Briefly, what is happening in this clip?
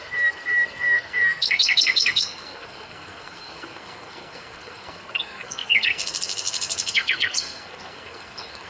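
A songbird singing.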